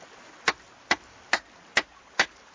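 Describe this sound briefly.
A hammer striking a small frame of split wooden sticks laid on a granite boulder.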